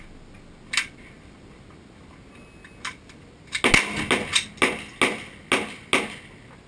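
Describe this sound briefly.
Glock 17 Gen 4 9mm pistol shots.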